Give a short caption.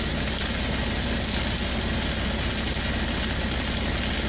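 Potatoes, onions and mushrooms frying in oil in a skillet: a steady sizzle, with a low steady hum underneath.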